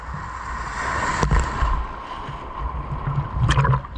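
Sea water sloshing and splashing around a camera held at the waterline, with a low buffeting rumble from the water on the housing. There is a cluster of sharper splashes near the end.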